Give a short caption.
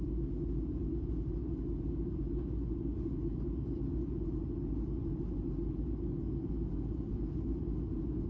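Steady low rumble of jet engine and airflow noise inside the cabin of a Boeing 737-900ER in flight, from its CFM56-7B turbofans.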